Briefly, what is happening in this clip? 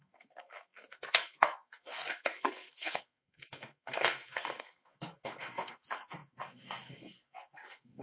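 Foil trading-card pack wrappers being torn open and crumpled by hand.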